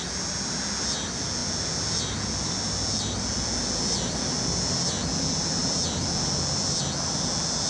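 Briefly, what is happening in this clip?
Neotibicen (dog-day) cicadas calling from the trees.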